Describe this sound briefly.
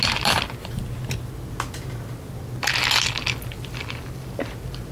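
Metal straw stirring ice cubes in a glass mason jar of iced tea.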